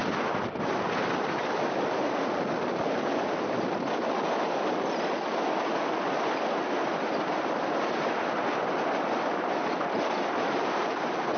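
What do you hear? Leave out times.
Strong wind buffeting the microphone as a steady rushing noise, mixed with the jet engine noise of a four-engine Airbus A380 landing and rolling out.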